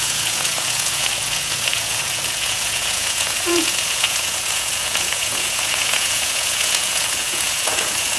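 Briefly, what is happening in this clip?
Slices of marinated beef sizzling on a hot nonstick grill pan: a steady frying hiss with scattered small pops.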